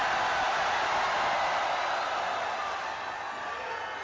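Rally audience applauding, a steady clatter of many hands that slowly dies down toward the end.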